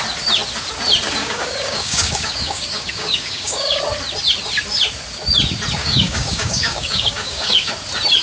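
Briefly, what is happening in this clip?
A flock of chickens clucking.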